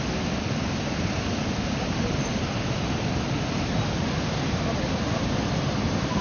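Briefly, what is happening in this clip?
Steady rushing noise with a choppy low rumble.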